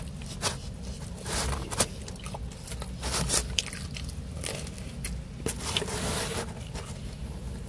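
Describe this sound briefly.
A person biting and chewing pizza crust close to the microphone.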